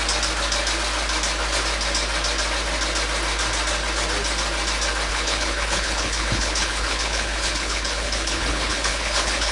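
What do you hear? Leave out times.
Steady hiss with a low hum underneath, unchanging throughout, with no distinct events: the background noise of an old film soundtrack.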